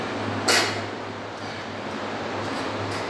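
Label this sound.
barbell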